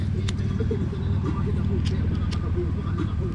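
Indistinct, muffled voice sounds over a steady low hum, with a few faint clicks.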